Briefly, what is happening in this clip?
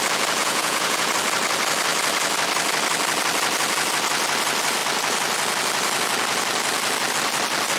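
Fiber laser engraving a steel sledgehammer head: a steady, dense, rapid crackle as the laser pulses ablate the metal.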